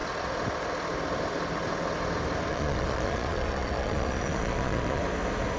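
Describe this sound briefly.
A 2015 Caterpillar D6T LGP bulldozer's diesel engine idling steadily.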